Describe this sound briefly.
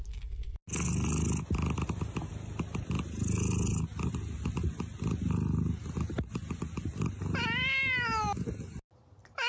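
A cat purring in a low pulsing rhythm.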